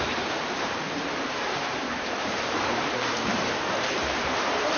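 Water splashing and churning in an indoor pool as water polo players swim, a steady hiss of noise with a few faint knocks.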